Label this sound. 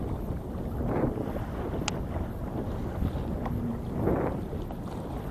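water lapping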